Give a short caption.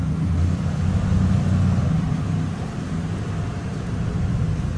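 Cars and pickup trucks driving through an intersection, their engines swelling and fading in several waves as each one passes.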